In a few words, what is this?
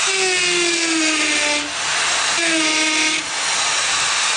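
drill press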